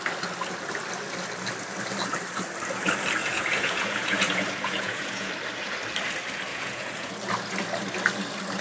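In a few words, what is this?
water tap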